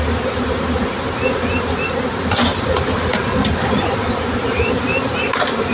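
Honeybee swarm buzzing steadily as its bees are brushed from woodpile bark into a hive box. A few sharp knocks come from the wood being handled, about halfway through and a louder one near the end.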